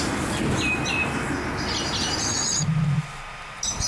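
Small birds chirping: a series of short, high calls and quick glides over a low rumble of wind or handling noise, which drops away briefly near the end.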